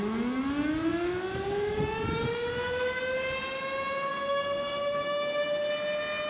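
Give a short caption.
Siren in an industrial noise piece, winding up from a low growl to a steady high wail that holds, rich in overtones.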